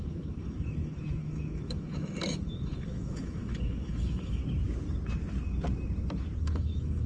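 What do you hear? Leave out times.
Songbirds singing in several short phrases of quick repeated chirps, over a steady low outdoor rumble.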